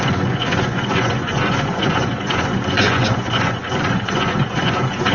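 Milling machine taking a light cut with a multi-toothed cutter, its spindle turning at about 172 rpm, close to its slowest before it stalls: a continuous rattle of quick, irregular clicks.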